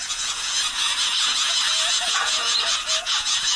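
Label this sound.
zebra finch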